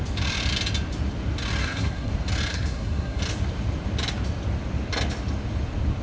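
GE B23-7 diesel-electric locomotive's engine running low as it creeps forward. Over it, a short high-pitched metallic sound repeats about once a second.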